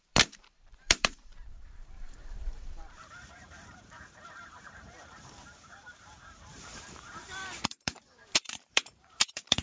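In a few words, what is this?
shotgun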